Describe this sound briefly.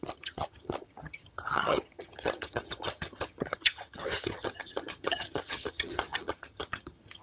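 Close-miked eating of skewered mala hot-pot foods (fish balls, tofu): chewing and biting as dense, rapid small wet clicks.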